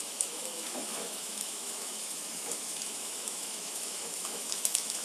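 Vegetable cutlets shallow-frying in hot oil in a non-stick pan: a steady sizzle with a few sharp pops about four and a half seconds in.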